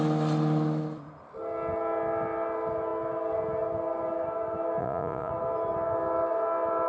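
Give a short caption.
A CSX diesel locomotive's multi-chime air horn sounds the grade-crossing signal over the low rumble of the approaching train. First comes a long sounding that tapers off. After a pause come a long blast, a brief blast and a final long blast.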